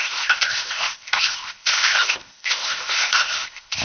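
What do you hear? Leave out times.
Metal hoe blade scraping and spreading wet concrete, over and over: gritty strokes dragging through cement and gravel, with knocks where the blade strikes the stones.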